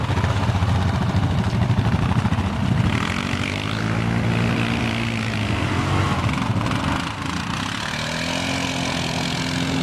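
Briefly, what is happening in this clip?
ATV (quad bike) engines revving up and down over and over, working hard through deep mud.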